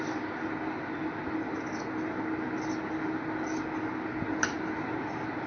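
Large tailor's scissors cutting through folded net fabric: faint scattered snips and blade clicks, with one sharper click about three-quarters of the way in, over a steady faint hiss and hum.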